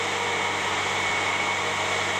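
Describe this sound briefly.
Engine of a large tracked snow vehicle running steadily under load as it crawls through deep snow.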